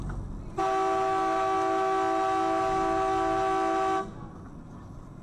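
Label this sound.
car horn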